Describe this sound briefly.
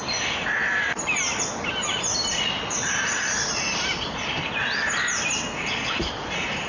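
Birds chirping and calling over a steady background hiss.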